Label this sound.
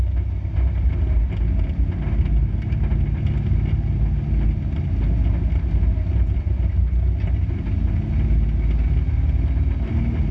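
race car engine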